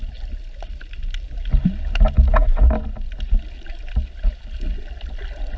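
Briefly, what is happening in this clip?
Water sloshing and gurgling against a GoPro's waterproof housing as it dips under the surface and back out, heard muffled through the case, with a steady low rumble and scattered sharp knocks.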